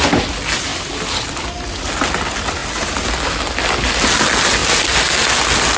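Bubble wrap being handled and pulled off a toy robot: crinkling and rustling plastic, with one loud sharp crack just after the start and busier crinkling in the last couple of seconds.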